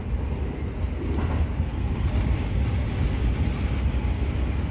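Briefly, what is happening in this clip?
Seibu 30000 series electric train running, heard from inside the driver's cab.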